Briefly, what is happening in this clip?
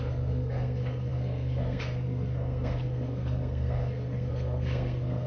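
A steady low hum, like a machine or appliance running, with a few faint short clicks and knocks over it.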